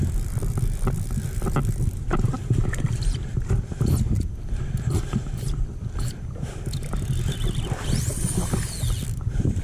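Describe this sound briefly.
Orvis Mirage IV fly reel spinning as a hooked golden trevally runs and pulls line off, mixed with rustle and small knocks of handling close to the camera.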